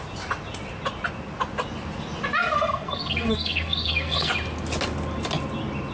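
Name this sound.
chicken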